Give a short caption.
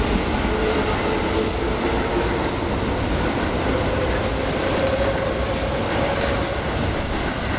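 Keio 7000 series electric train accelerating.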